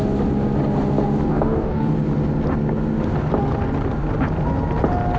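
Bass boat's outboard motor running at speed across open water, with wind buffeting the microphone.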